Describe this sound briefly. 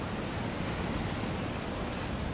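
Ocean surf breaking and washing over rocks in a steady rush.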